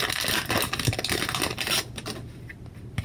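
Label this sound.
card pack wrapper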